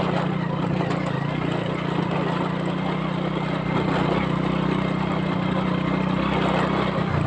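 Small step-through motorcycle engine running steadily under way. Its note drops lower about seven seconds in.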